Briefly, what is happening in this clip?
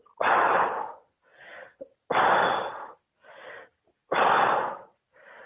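A woman's hard breathing through an exercise set.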